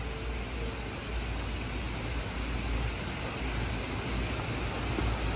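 Steady rush of a shallow, rocky mountain stream, with an uneven low rumble underneath.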